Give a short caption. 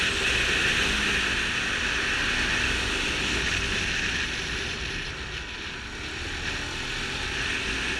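Loud wind rush on the microphone over a Ducati Multistrada 620's air-cooled L-twin engine running at speed, its note rising and falling with the throttle.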